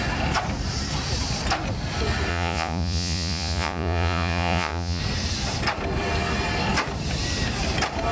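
Replica Fardier de Cugnot steam carriage under way: a sharp knock repeats about every three-quarters of a second, with hissing puffs of steam between the knocks over a steady low rumble.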